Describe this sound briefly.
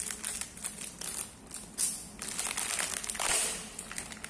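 Plastic bag crinkling as it is handled and shaken, with dried anchovies rustling as they are tipped into a stainless steel bowl. An irregular run of crackles.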